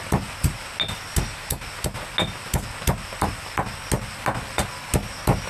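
Stone pestle pounding spice ingredients, galangal among them, in a stone mortar: steady thuds about three a second, a few with a short clink of stone on stone.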